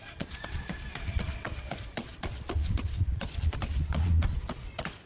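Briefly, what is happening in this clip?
Bare hands slapping and patting a wet clay-and-straw mixture flat on a wooden board.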